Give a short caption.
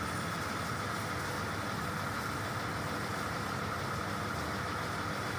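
Coach's rear-mounted diesel engine running steadily at idle with its engine bay open, a constant high whine over a low hum.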